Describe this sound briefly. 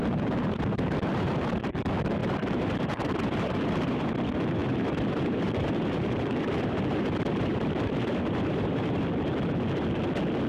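Bass boat running at speed: heavy, steady wind buffeting on the phone's microphone, over the run of the outboard motor and the rush of water past the hull.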